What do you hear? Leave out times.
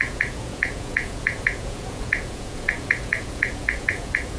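Smartphone on-screen keyboard click sounds while a text message is typed: short, high ticks in quick runs of several taps with pauses between the runs.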